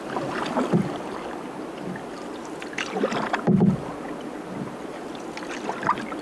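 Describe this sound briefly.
Canoe paddling.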